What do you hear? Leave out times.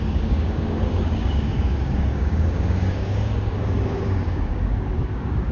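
City road traffic: cars passing one after another over a steady low rumble, swelling as each vehicle goes by.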